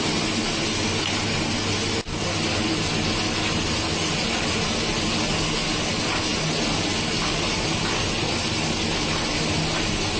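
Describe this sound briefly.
Steady hiss with a few faint light ticks as a hand rubs flour and oil together in a glass bowl.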